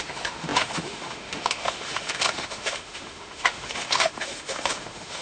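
Handling of a bag-in-box wine carton: cardboard rustling and scattered small clicks and knocks from its plastic tap as it is worked into its slot in the box.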